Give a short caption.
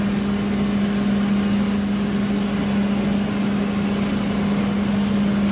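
AJAX concrete mixer running, its engine and drum drive giving a loud, steady drone with a strong constant hum.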